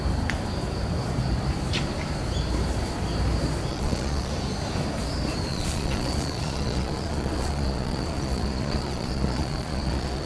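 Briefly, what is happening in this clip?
Insects trilling steadily at a high pitch, with low outdoor rumble underneath.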